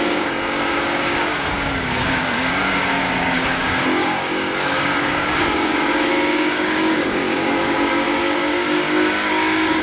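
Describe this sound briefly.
Single-seater racing car engine at high revs, heard from on board.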